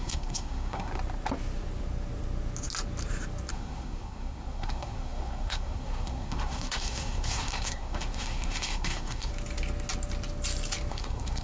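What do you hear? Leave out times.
Cardstock and thin metal cutting dies being handled: irregular light clicks and rustles as low-tack tape is peeled and the die-cut paper and its waste frame are pulled off the dies, with a few sharper clicks.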